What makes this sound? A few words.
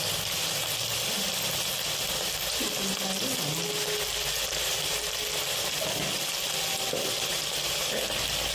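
frying onions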